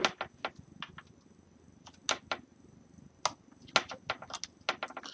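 Scattered small sharp clicks and ticks of a fingertip and small tool picking at a rubber screw cover on the plastic LCD bezel of an HP 2000 laptop, with a brief rustling scrape near the end.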